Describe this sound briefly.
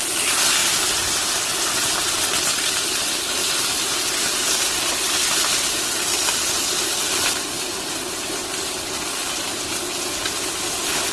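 Chicken breasts frying in hot oil in a nonstick frying pan, a steady sizzle.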